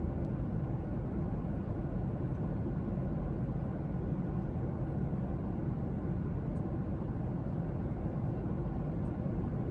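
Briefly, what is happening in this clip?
Steady cabin noise inside a Boeing 737-800 in flight: a constant low roar of engines and rushing air.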